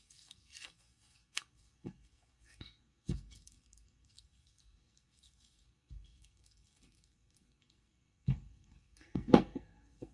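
Paper being handled and torn in short rustling bursts, with a quiet stretch midway. Near the end come a few sharp, louder knocks of objects set down on the wooden table.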